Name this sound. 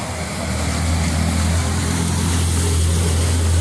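engine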